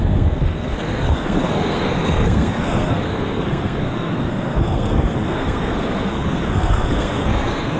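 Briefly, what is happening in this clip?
Whitewater rapids rushing and splashing around a kayak: a loud, steady roar of churning water, with wind buffeting the microphone.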